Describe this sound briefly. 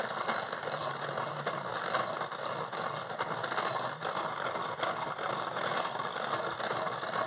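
Electric hand mixer running steadily, its beaters whipping egg whites and sugar in a glass bowl toward stiff, glossy peaks.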